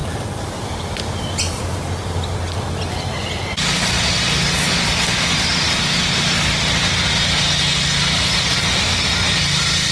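A steady low engine drone with a hiss over it, starting abruptly about three and a half seconds in and swelling a little near the end; before it only a faint low hum with a few light clicks.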